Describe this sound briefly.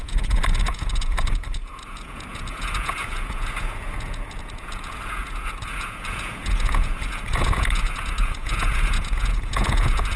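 Mountain bike riding down a dirt singletrack: a steady rush of tyres on packed dirt and gravel.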